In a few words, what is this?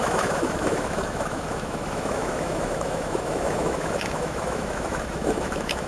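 waves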